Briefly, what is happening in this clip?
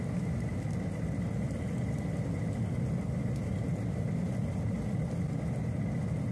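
Strong storm wind buffeting the microphone: a steady, gusty low rumble with a faint steady high whine alongside.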